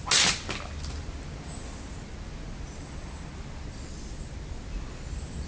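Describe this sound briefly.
A katana blade striking a dry, yellowing bamboo pole.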